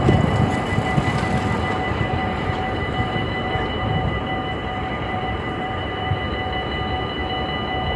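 Level-crossing warning bell ringing steadily, with wind buffeting the microphone.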